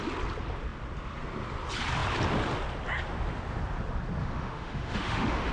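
Small surf waves washing through ankle-deep water, with two louder washes about two seconds in and again about five seconds in. A steady low wind rumble on the microphone runs underneath.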